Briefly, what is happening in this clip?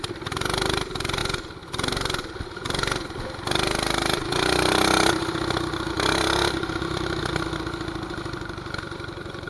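Mini bike's 212cc single-cylinder four-stroke engine running under throttle as the bike is ridden, its note rising and falling with the throttle.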